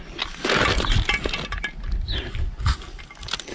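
Water splashing and sloshing in the shallows around a muskie held by the tail for release, with small clicks and knocks. A bird gives a short falling chirp partway through.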